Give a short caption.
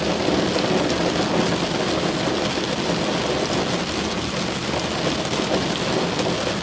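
Steady rain hitting the windshield and body of a moving car, heard from inside the cabin, over steady tyre noise on the wet road.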